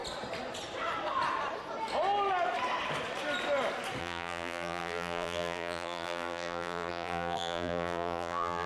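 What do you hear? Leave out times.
Basketball game in a gym: a ball bouncing on the hardwood court among shouting voices, echoing in the hall.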